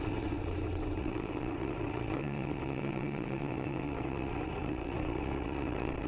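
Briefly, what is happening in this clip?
Kawasaki KLR dual-sport motorcycle's single-cylinder engine under way.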